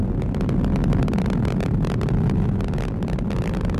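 Atlas V rocket's RD-180 engine during ascent: a steady low rumble with rapid crackling.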